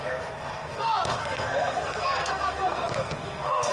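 A football kicked twice, two brief thuds about a second apart near the start and toward the end, amid players shouting and calling to each other on the pitch.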